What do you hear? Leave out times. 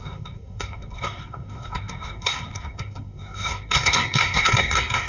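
Small parts being worked by hand on a wooden board: pliers and a metal nut against a 3D-printed plastic knob.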